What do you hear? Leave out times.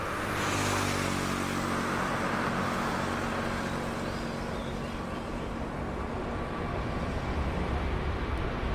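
Airbus A350-900 twin Rolls-Royce Trent XWB turbofans running at takeoff thrust through the takeoff roll and lift-off.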